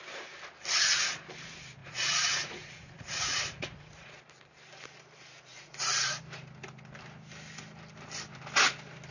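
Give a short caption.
Masking paper and tape pulled off a 3M Hand-Masker and pressed along a garage door's frame.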